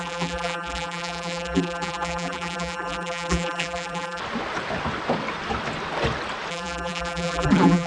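River water washing against the hull of a drift boat, a steady wash, with scattered light knocks and one loud thump about seven and a half seconds in.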